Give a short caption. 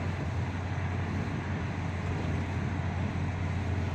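Car driving at road speed heard from inside the cabin.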